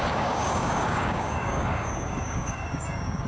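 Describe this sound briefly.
Low rumble of a distant approaching BNSF freight train, mixed with wind on the microphone.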